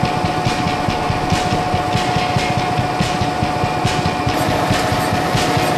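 A 1902 pilot paper machine running: a steady mechanical drone from its rolls and drives, with a constant whine and a rapid, regular low pulsing underneath.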